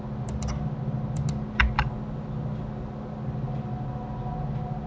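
Several short clicks of a computer mouse and keyboard during the first two seconds, the last two the loudest, over a steady low hum.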